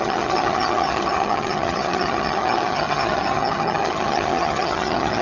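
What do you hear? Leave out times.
Steady whir of the small electric drive motors of a scale-model tug and ship.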